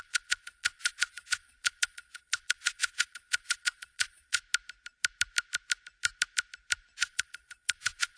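Rapid, sharp clicking, about five or six clicks a second at a slightly uneven pace, thin and high with no low end.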